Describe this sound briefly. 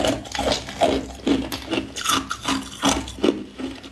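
Hard ice from a clump of frozen-together crushed ice being bitten and chewed.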